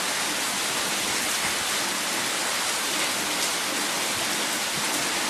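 Steady, even hiss of falling water, unchanging throughout.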